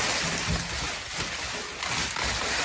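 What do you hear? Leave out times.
Raspberry canes and leaves rustling as someone pushes into the bush, with a few sharp snips of long-handled loppers cutting old canes at the base.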